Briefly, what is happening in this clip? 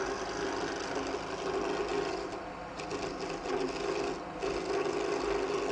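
Wood lathe running while a hand-held turning tool cuts a spinning wooden blank down to a dowel: a steady motor hum with a rough scraping, cutting noise.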